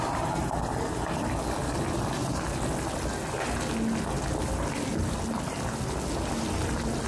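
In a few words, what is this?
cooking pot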